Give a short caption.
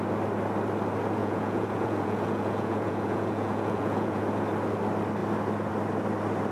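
Steady cabin noise of a jet airliner in flight, with rear-mounted engines: the even rush of engines and airflow over a constant low hum.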